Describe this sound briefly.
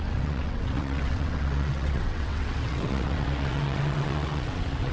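Off-road truck's engine running under load while towing a minivan on a rope, its pitch wavering up and down.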